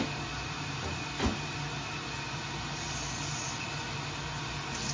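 Steady low hum of a kitchen appliance, with two short knocks of cookware on the stove, one at the very start and another about one and a half seconds in.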